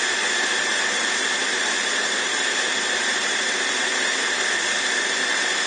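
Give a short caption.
Turn Pro drill press running.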